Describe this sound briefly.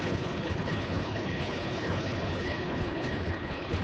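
Steady low rumbling drone aboard a fishing boat on the river, with a faint thin high whine held steady throughout.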